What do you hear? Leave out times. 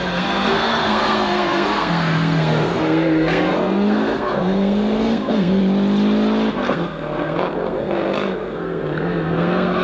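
Rally cars driven flat out on a tarmac special stage, their engines revving up and dropping again and again through gear changes and lifts into the bends.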